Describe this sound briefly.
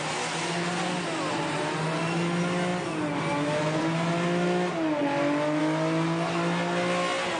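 Car engine held at high revs.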